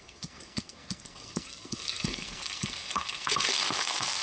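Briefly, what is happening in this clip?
A stone pestle knocking as it crushes ginger and garlic on a stone grinding slab, a quick irregular string of knocks.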